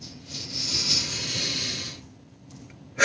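A person taking a long deep breath lasting about two seconds, then a shorter, louder breath near the end.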